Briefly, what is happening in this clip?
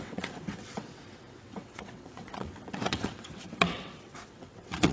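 New plastic windshield cowl of a VW Golf mk4 being worked down into place by hand: scattered, irregular clicks, taps and knocks of plastic parts.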